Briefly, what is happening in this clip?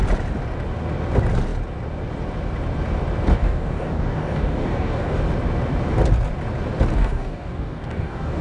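Daihatsu Copen's 660 cc four-cylinder intercooled turbo engine and road noise heard from inside the cabin while driving, steady throughout. Several short sharp knocks or creaks cut in now and then, and the engine note drops away briefly a few times.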